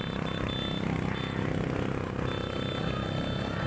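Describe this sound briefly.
Many motorcycle engines running and revving together in a loud, steady din.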